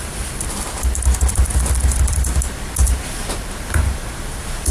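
Computer keyboard being typed on: a quick run of key presses about a second in as a line of code is deleted, then a few separate keystrokes, the last one the loudest.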